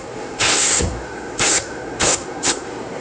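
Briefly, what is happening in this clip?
Compressed-air spray gun spraying paint.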